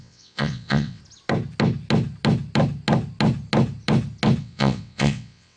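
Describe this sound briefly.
Hammer driving nails into the planks of a wooden boat hull.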